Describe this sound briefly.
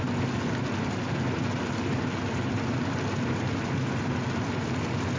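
Thai green curry simmering in a frying pan: a steady bubbling hiss with a low hum under it.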